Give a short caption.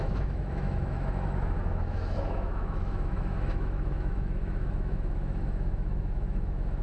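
Steady engine and road noise heard from inside a moving vehicle's cab at highway speed, a low drone with tyre rumble.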